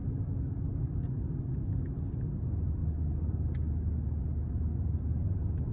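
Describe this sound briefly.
A car driving along an open road, heard from inside the cabin: a steady low rumble of tyre and engine noise.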